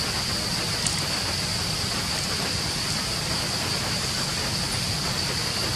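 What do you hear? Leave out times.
Steady, unbroken high-pitched drone of an insect chorus over a constant hiss, with a few faint clicks.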